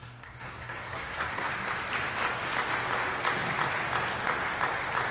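Audience applauding, the clapping building over the first second or so and thinning out near the end.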